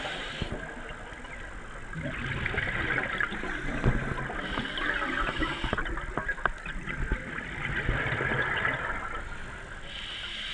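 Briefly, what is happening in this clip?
A scuba diver breathing through a regulator underwater.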